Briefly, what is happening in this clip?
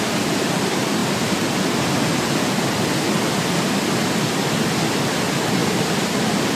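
Niagara Falls roaring: a loud, steady rush of falling water crashing onto the boulders at the base, deepest in the low-middle range and unbroken throughout.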